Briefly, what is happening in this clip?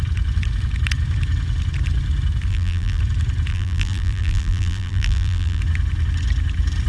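ATV engine running steadily as the quad ploughs through a muddy, water-filled bog trail, a continuous heavy low rumble.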